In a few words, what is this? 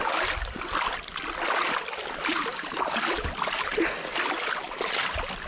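water splashing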